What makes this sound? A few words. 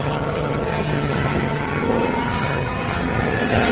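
RC airplane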